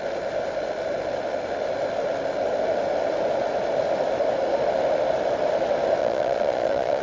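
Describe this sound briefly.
Steady rushing hiss on the audio channel of an FPV model plane's video downlink. It is strongest in a mid-pitched band, with no clear motor tone or sudden sounds.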